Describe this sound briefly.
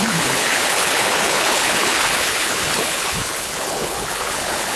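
Sea waves washing on a shore.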